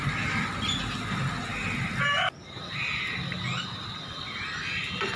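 Namak pare dough pieces deep-frying in hot ghee in a wok, a steady sizzle and bubbling. A short high-pitched sound comes a little before the middle, then the sound cuts off suddenly and the sizzle resumes.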